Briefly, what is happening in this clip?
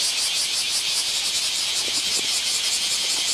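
Asian elephant splashing in a pool.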